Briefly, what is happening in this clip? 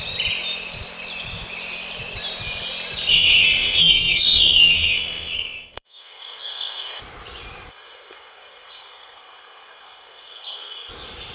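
Several songbirds singing together, a busy mix of chirps and trills, over a steady hiss from the trail camera's microphone.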